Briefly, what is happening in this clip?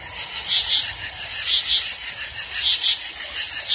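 Night insects calling in chorus.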